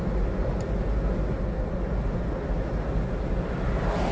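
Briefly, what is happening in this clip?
Steady road and engine noise of a car driving on a paved road, heard from inside the cabin.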